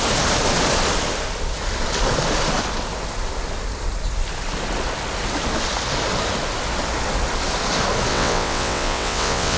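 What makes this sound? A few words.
ocean waves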